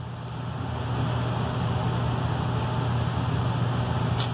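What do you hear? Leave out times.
Steady low hum and rushing air of a laminar flow cabinet's blower, with a few faint crinkles and clicks as a Petri dish is wrapped with sealing film.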